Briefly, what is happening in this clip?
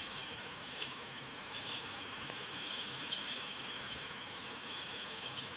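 Steady high-pitched hiss, with a few faint short chirps now and then.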